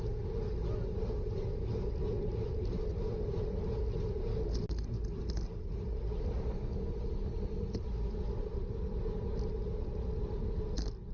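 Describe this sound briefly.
Wind rushing and rumbling over a GoPro microphone on a road bike racing at speed, with tyre noise on asphalt and a steady hum, and scattered short sharp clicks throughout.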